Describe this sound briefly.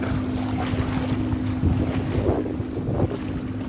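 A motorboat engine drones steadily on the water.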